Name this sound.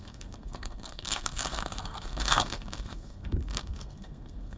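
card wrapper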